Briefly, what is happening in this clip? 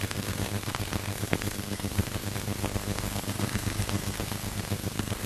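Steady hiss and low hum of an old film soundtrack, with scattered faint crackles and clicks.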